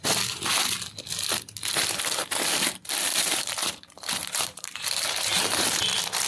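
Clear plastic packets of nighties being handled and shuffled, crinkling unevenly with a few short pauses.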